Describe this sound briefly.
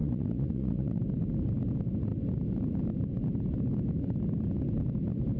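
Boeing 737-800's CFM56-7B turbofan engines at takeoff thrust, heard inside the cabin during the takeoff roll: a loud, steady, deep rumble with no break.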